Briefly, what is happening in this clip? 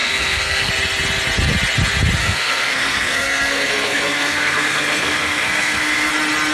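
Angle grinder with a thin cut-off disc running continuously, cutting into painted wooden baseboard moulding: a steady motor whine with gritty scraping, its pitch sagging now and then as the wood is pressed into the disc.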